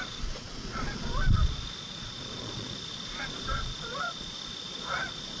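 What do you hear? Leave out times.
Canada geese honking faintly in the distance, scattered single calls throughout.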